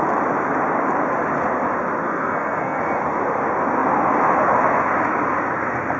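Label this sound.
steam locomotive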